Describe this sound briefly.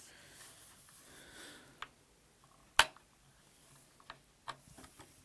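Handling noise from a wooden-stocked PCP air rifle being felt over on a table: a faint rustle.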